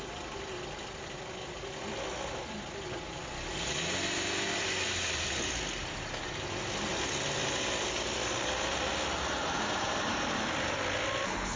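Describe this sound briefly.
Cars and a van driving over the level crossing, each passing swelling and fading.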